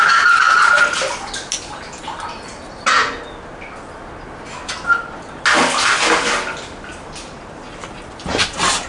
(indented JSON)
{
  "title": "stromboli, ginostra - water cisterne",
  "date": "2009-10-20 13:50:00",
  "description": "getting water from the cisterne in front of the house",
  "latitude": "38.79",
  "longitude": "15.19",
  "altitude": "94",
  "timezone": "Europe/Rome"
}